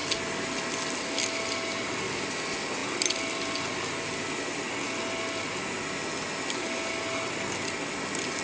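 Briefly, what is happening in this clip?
Upright bagless vacuum cleaner running steadily over carpet, with a steady motor whine.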